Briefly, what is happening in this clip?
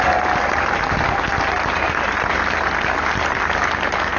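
A large crowd applauding.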